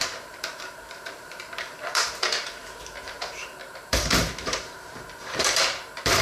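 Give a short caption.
Irregular knocks, clicks and thuds of things being handled and set down in a kitchen.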